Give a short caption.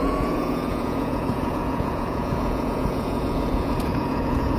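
Simulated truck engine sound from a GT Power multi-function sound unit, played through the speaker of a Tamiya King Hauler RC truck as it drives, rising and falling in pitch with the throttle.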